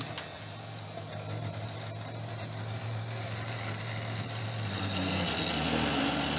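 Sainsmart Genmitsu 3018 PROver desktop CNC router running a job: its 60 W spindle motor spinning with a steady whir while the stepper motors hum as the axes move. The pitch pattern shifts a little after halfway and the sound grows slightly louder.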